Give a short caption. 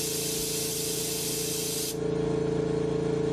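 Jewelry laser welding machine running: a steady hiss over a low, even hum.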